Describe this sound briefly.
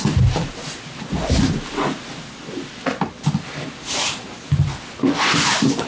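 Two grapplers in cotton gis moving on a foam mat: irregular soft thuds of bodies, knees and hands on the mat, with bursts of cloth rustling and rubbing.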